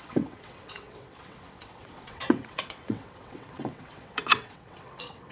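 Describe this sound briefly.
Cutlery clinking and tapping on plates at a meal, in scattered light clicks.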